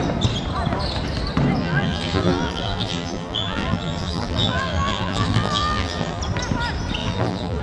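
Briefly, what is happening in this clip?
Footballers' voices shouting and calling across an outdoor pitch during play, with a few dull thuds of the ball being kicked.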